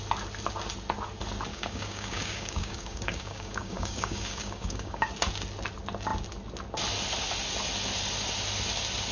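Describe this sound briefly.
Food sizzling in a frying pan, with scattered light clicks and taps of utensils.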